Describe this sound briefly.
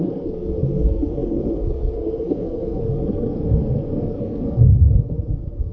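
Muffled underwater rumble and water movement picked up by an action camera in its waterproof housing.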